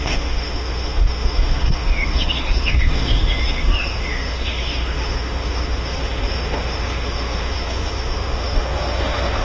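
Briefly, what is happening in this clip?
Insects trilling steadily in a high, evenly pulsing chirr, over a low rumble and a few scattered short high chirps.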